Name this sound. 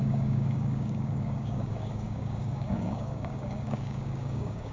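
engine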